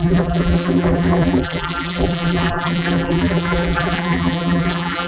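A freight train's covered steel-coil wagons rolling past at speed: a steady rumble of wheels on rail, broken by frequent sharp knocks and clatters from the wheels and couplings.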